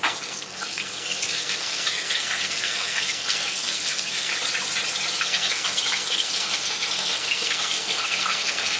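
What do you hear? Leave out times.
Batter-coated chicken drumstick deep-frying in hot oil in a cast-iron pot.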